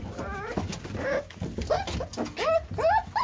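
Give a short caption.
American Staffordshire Terrier puppies whining and whimpering in a string of short high cries, each rising and falling in pitch.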